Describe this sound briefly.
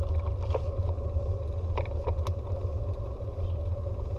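A bicycle ride on a road: a steady low rumble of the tyres rolling and the ride moving, with a steady hum and scattered clicks and rattles.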